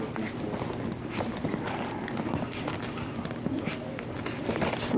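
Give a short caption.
A dog vocalizing.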